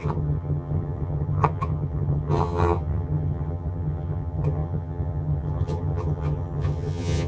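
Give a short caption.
Clear plastic packaging of a retail box being handled.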